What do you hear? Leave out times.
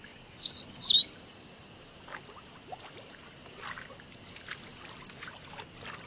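Wild birds calling, with thin high whistled notes and short sharp chirps.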